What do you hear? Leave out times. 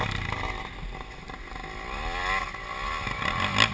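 Quad (ATV) engines running as the machines climb a sand hill, growing steadily louder.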